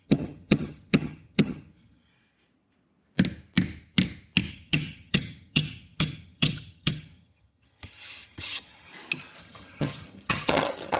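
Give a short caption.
Claw hammer tapping plastic insulation cap fasteners into rigid foam board, in runs of quick light taps, driving in caps that stand proud of the surface.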